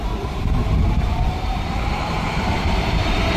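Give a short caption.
A Cologne light-rail tram approaching along the track, its running rumble on the rails growing steadily louder as it nears.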